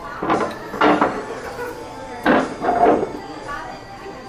Appleton, WI, USA - Café
The sounds of the café during the dinner rush. The muzak starts immediately, at 0:25 you hear chair or table scrapes. At around 0:41, the background sound changes.
28 October